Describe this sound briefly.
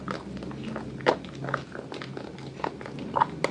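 Lather-covered hands squeezing and kneading a bar of soap in thick foam, giving soft wet squishes with irregular small crackles and pops.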